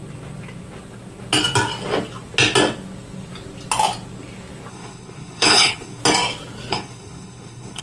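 Metal cutlery clinking and scraping on a ceramic plate as salad is scooped up. The clinks come in short clusters, the loudest about two and a half and five and a half seconds in.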